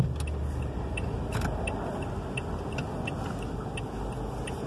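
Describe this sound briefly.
Heavy vehicle engine idling close by, heard from inside a stopped car, with traffic noise.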